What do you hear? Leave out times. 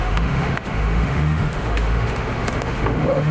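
Ford F-250 Super Duty pickup's engine running under load as the truck crawls over rough ground, the revs rising and falling.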